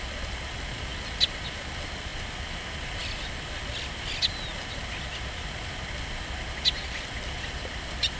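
Small birds giving short, sharp high chirps, four spread a second or more apart, over a faint steady outdoor hiss.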